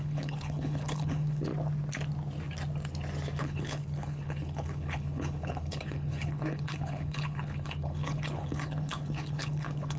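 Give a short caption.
Close-miked mukbang eating: biting, chewing and crunching of crispy pork belly and vegetables.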